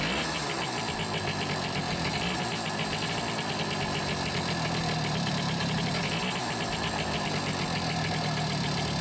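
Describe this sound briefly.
Romet Ogar 200 moped's Czech-built 50 cc two-stroke engine, just kick-started and running cold.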